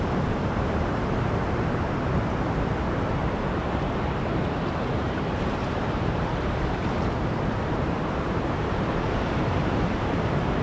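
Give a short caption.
Ocean surf breaking steadily.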